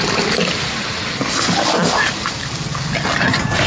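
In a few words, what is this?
pouring water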